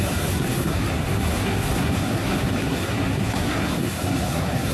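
Steady street-market din dominated by a low engine-like hum with traffic noise, and a brief click about three seconds in.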